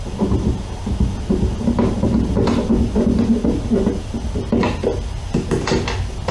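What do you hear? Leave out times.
Wood screws being driven by hand with a screwdriver through a Scotty mount base into a plastic kayak deck: scattered clicks and knocks of the tool, screw and plastic, with a short grinding stretch as a screw bites into the plastic.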